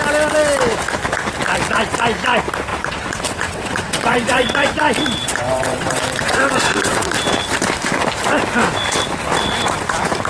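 Running footsteps of several runners jogging past on a gravel road, a quick run of crunching steps, with a voice calling out cheers near the start and now and then after. Short high beeps, mostly in pairs, sound a few times in the middle.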